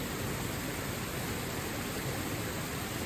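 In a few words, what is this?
river water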